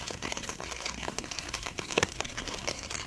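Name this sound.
rain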